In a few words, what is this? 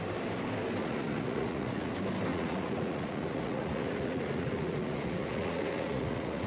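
train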